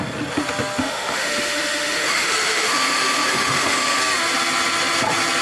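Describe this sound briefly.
Cordless drill spinning a mixing paddle in a tin can of two-component clear-coat varnish.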